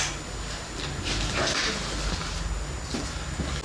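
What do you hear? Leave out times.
Papers and file folders being handled on an office desk: four short rustles or shuffles at uneven intervals, over faint room hum.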